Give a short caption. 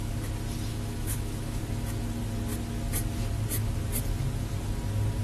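Black felt-tip marker drawing on paper, faint, in short irregular strokes with a few sharper ticks of the tip against the page.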